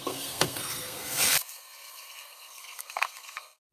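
Shop vacuum running and sucking up sawdust and wood chips from a freshly drilled hole, with sharp clicks as chips rattle up the hose. About one and a half seconds in the sound abruptly thins, and it cuts off near the end.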